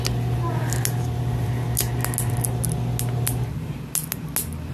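Light, sharp clicks, about ten of them scattered irregularly, as the nutcracker notch of a pair of metal multifunction kitchen shears grips and squeezes an old, hard almond that does not crack.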